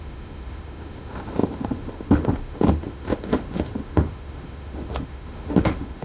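A cat's paws and claws batting and scratching at a ribbed scratching ramp while it grapples with a feather boa toy: a run of irregular scratchy thumps and claw clicks starting about one and a half seconds in, the loudest just after two seconds, with a last cluster near the end.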